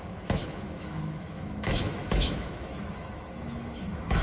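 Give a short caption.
Gloved punches landing on a hanging heavy bag.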